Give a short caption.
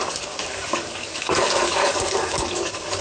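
A plastic spatula stirring and scraping thick karahi gravy in a nonstick wok.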